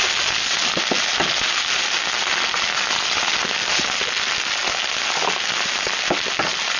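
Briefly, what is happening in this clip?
Rice, pork and eggs frying in oil on a hot griddle: a steady sizzle, dotted with small crackles and a few sharper clicks.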